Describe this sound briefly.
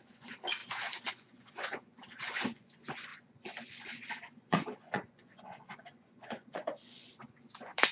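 Crinkling and rustling of plastic shrink wrap and foil trading-card packs being handled, with irregular sharp clicks and knocks of cardboard card boxes being moved and opened.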